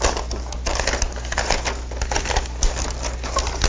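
Paper label liner crinkling and rustling as it is handled and fed between the applicator's rollers, with scattered light clicks and a sharper click about three seconds in and another near the end.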